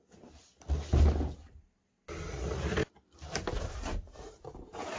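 Cardboard box being handled and its flaps pulled open: a heavy thump about a second in, then scraping and rustling of cardboard in several short spells.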